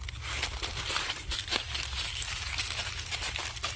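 Dry fallen leaves crackling and rustling in many small irregular crackles as a dog noses and steps through the leaf litter.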